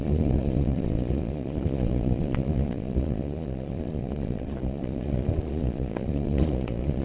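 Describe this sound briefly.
Specialized Demo 8.1 downhill mountain bike riding fast down a dirt forest trail: a steady low rumble of wind buffeting the camera microphone and tyres on the dirt, with a few faint clicks from the bike.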